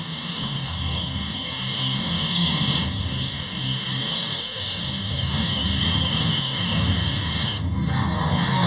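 Electric tattoo machine buzzing steadily while the needle works ink into skin.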